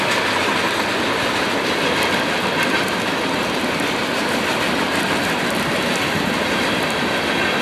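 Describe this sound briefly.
Freight cars of a manifest freight train rolling past: a steady rolling noise of steel wheels on rail, with scattered clicks and faint high tones over it.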